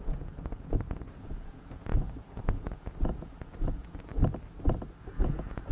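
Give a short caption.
A firefighter's boots walking through snow, heard from a helmet-mounted camera.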